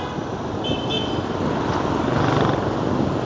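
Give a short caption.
Street traffic noise of cars and motorbikes passing.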